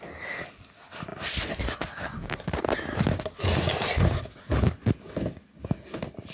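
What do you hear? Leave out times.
Rustling and scattered knocks as a handheld phone is carried with its microphone rubbing against clothing.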